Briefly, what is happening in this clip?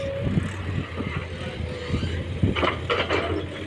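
Komatsu PC210 hydraulic excavator's diesel engine running under load while its bucket digs and dumps rock and soil, with clattering thuds of rocks scraping and landing in a steel tipper body.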